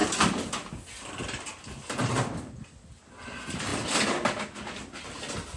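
Wood creaking and scraping in irregular surges, typical of siding boards being pried off a wall.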